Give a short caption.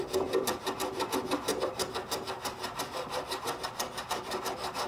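A hand saw trimming protruding wooden dowels flush with a tabletop.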